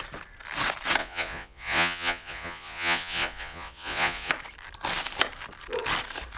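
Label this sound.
knife cutting cabbage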